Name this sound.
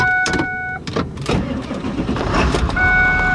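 diesel truck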